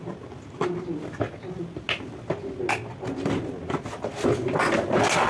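A picture frame being opened by hand: a few separate small clicks about a second apart, then a louder run of scraping and paper rustling as the drawing is slid out of the frame near the end.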